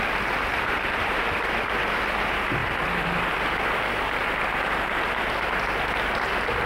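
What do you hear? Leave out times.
Audience applauding, a steady, even round of clapping.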